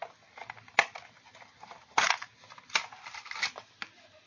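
A thin metal geometry tin being handled and opened: a sharp click about a second in, then a few louder metallic clacks and rattles from the tin and its lid, with rustling between them.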